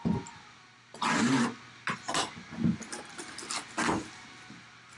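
Plastic shrink wrap on a cardboard box crinkling and rustling as hands grip and work it, in a series of irregular bursts; the loudest comes about one and a half seconds in.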